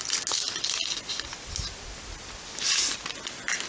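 A shiny Panini sticker packet being torn open and its wrapper crinkled: a cluster of sharp crackles in the first second, then another crinkly burst about three seconds in.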